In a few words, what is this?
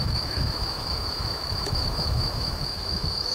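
EDF jet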